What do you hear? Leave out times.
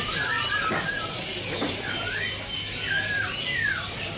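Many caged songbirds chirping and twittering together.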